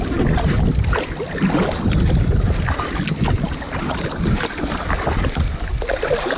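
Kayak paddle splashing and water dripping, many small irregular splashes, over gusty wind rumbling on the microphone. The sound drops off shortly before the end.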